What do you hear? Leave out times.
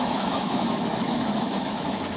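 Steam-hauled passenger train passing close by at speed.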